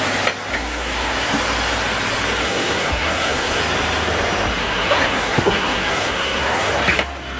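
Numatic Henry cylinder vacuum cleaner running steadily while its hose nozzle is worked over carpet, with a sharp knock about half a second in and another near the end.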